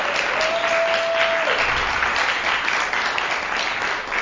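Audience applauding in a concert hall, the clapping slowly dying down.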